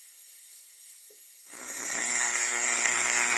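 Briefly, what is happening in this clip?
Welding arc on aluminium: a faint, steady electric buzz.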